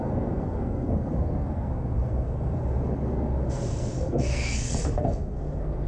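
Rustling and movement noise over a steady low rumble as someone walks to a car and gets into the driver's seat. There is a louder burst of rustling about four seconds in, and a few light clicks near the end.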